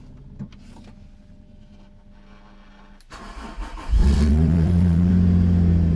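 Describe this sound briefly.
Renault Laguna 3.0-litre V6 engine cold-starting.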